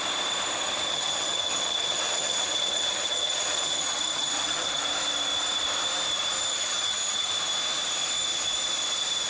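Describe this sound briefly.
V-46-4 V12 tank diesel engine running steadily on a test stand, loud, with a steady high-pitched whine over the engine noise.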